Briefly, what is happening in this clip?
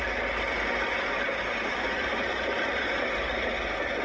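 Class 45 'Peak' diesel locomotive with its Sulzer twelve-cylinder engine pulling away with a train of coaches.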